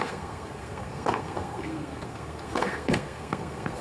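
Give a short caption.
Tennis rally on a hard court.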